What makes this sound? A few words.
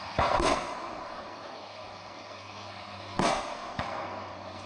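fireworks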